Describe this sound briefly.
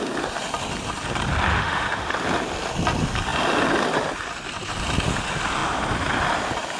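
Skis scraping and carving over packed snow through a run of turns.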